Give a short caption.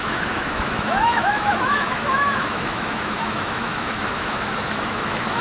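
Water running steadily down water-park slides and splashing into the pool below, with faint distant voices.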